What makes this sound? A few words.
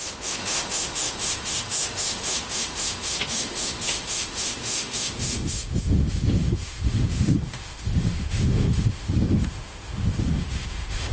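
spray bottle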